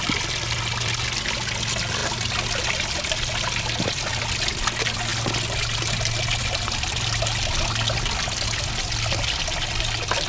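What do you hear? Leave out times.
Water trickling and splashing steadily into a garden fish pond, as from a small fountain or waterfall.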